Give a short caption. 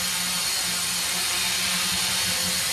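Tricopter's three electric motors and propellers buzzing steadily as it hovers low.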